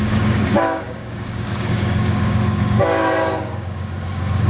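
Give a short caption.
Florida East Coast Railway freight train nearing a grade crossing: the lead GE ES44C4 diesel locomotive blows its horn in repeated blasts, long ones and a short one, the crossing warning signal.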